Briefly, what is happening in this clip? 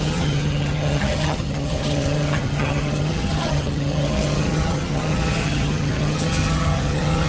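New Holland Kobelco E 50.2 mini excavator running under load, heard from the cab: a steady diesel hum with a hydraulic whine that rises and falls in pitch over and over as the arm and ditch bucket move, and scattered knocks.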